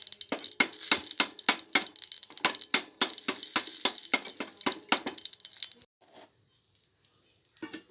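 A ladle stirs and scrapes a bubbling tomato-onion masala in a pressure cooker pot, with quick strokes several a second over a steady sizzle. The sound cuts off about five and a half seconds in, and one soft knock follows near the end.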